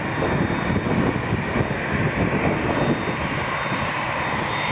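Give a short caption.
Boeing 787-8 Dreamliner's turbofan engines running at taxi power as the airliner taxis: a steady rush with a thin, steady high whine over it.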